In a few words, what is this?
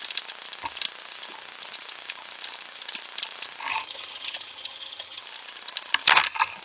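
speargun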